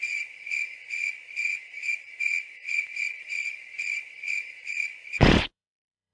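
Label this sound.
cricket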